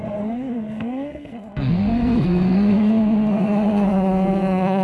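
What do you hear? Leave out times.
Ford Fiesta RRC rally car's turbocharged four-cylinder engine revving hard, its pitch climbing and dropping in steps with the gear changes, loudest in two stretches as the car passes close.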